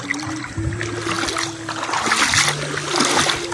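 River water rushing and gurgling around a phone held at the water's surface, with a low steady hum underneath. The splashing swells about two and a half seconds in.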